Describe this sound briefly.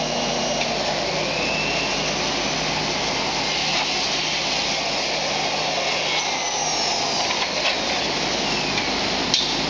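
Wide industrial sheeter and cutter running.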